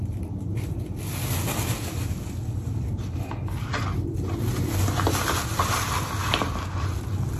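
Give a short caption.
Clear plastic gloves rustling and a tint brush scraping through wet hair as a bleach paste is worked into a mannequin head, in irregular soft strokes over a steady low hum.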